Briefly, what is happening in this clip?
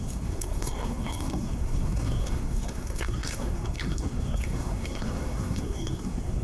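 Crisp fried jalebi being broken apart and bitten and chewed, in short scattered crunches, a few of them louder.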